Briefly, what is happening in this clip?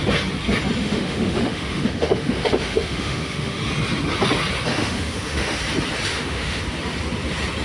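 Passenger train carriage running along the track, heard from its open doorway: a continuous rumble of wheels on rails with rapid clacking over the joints.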